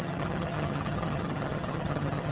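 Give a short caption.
Yanmar YH85 rice combine harvester's diesel engine running steadily, a low even hum with no change in speed.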